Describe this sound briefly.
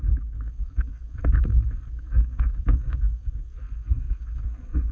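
Sounds of a fishing kayak on the water: a steady low rumble.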